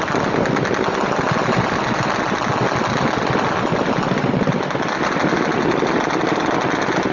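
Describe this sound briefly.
Sustained heavy automatic gunfire, the rapid shots running together into a continuous rattle.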